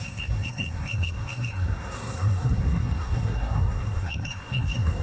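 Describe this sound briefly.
Loud street-procession din with a heavy low rumble, cut by two runs of short, high whistle toots.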